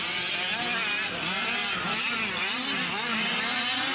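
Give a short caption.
Several 5th-scale gas RC off-road trucks' small two-stroke engines revving up and easing off as they race, their pitches overlapping and rising and falling.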